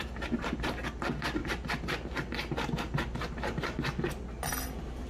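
Patch-kit scraper rasping back and forth on a rubber inner tube in quick, faint scratching strokes, several a second, stopping near the end. The rubber is being roughed up so a patch will adhere.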